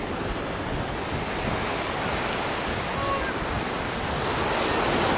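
Small waves breaking and washing up a sandy beach: a steady surf wash that swells a little near the end.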